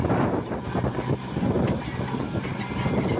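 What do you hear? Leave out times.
JCB 3DX backhoe loader's diesel engine running steadily under working load as the backhoe digs, with irregular knocks and scrapes from the bucket working in stony soil.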